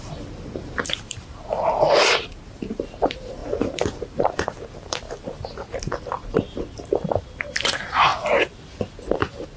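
Close-miked eating of soft, chocolate-coated cream puffs: wet chewing, lip smacks and many small sticky mouth clicks. Two louder, longer airy rushes come about two and eight seconds in.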